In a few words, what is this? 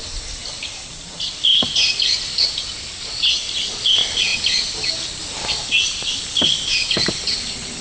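wildlife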